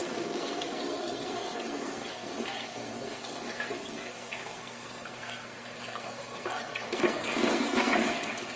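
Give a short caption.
American Standard tank toilet flushing: water rushes and swirls through the bowl.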